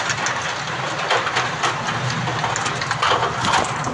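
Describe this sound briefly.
Steady rain, an even hiss with irregular sharp drips and taps of drops scattered through it.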